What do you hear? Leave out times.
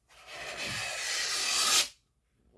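Pages of a large photobook being turned and handled: soft paper rustles and light taps.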